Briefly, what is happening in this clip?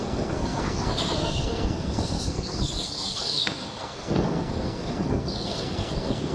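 Go-kart running at racing speed with wind on the microphone, its engine and tyre noise steady, and a higher squeal coming and going several times as it corners.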